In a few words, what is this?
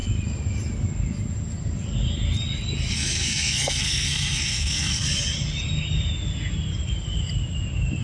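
insects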